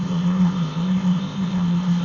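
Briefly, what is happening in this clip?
Airbus AS350 Écureuil helicopter spinning up on the ground: the turbine and rotor run with a low tone that climbs slowly in pitch and grows louder.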